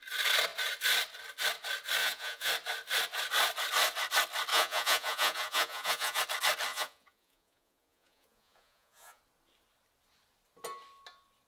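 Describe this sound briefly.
An onion rubbed back and forth over a metal hand grater into a glass bowl, making a long run of rapid, even rasping strokes.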